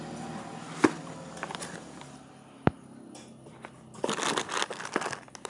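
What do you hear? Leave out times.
Plastic wrapping crinkling and cardboard carton flaps being handled while a packaged part is unpacked.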